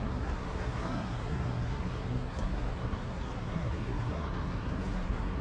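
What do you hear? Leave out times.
Street traffic noise: a steady low rumble of vehicle engines and passing traffic, with no single event standing out.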